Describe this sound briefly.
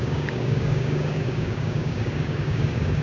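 A steady low engine hum.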